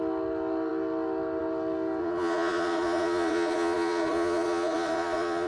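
Diesel locomotive's multi-chime air horn sounding one long chord at a grade crossing. The horn gets fuller and louder about two and a half seconds in, then cuts off near the end.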